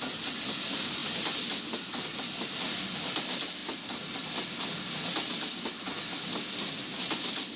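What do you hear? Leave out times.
Sagordari Express passenger coaches rolling past close by, wheels clattering over the rail joints.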